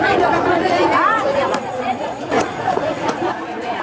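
Several voices talking over one another at close range: lively conversational chatter among market sellers and shoppers, with a few sharp clicks.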